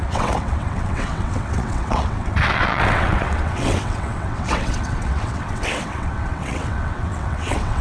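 A dog's paws thudding on grass, in uneven single steps, as it runs about with a rope toy in its mouth. There is a steady low rumble throughout and a single louder thump about two and a half seconds in.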